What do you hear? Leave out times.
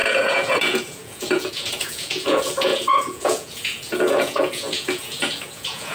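Aluminium cooking pot and its lid clattering against the gas stove's burner grate, in several bouts of knocks with brief metallic ringing.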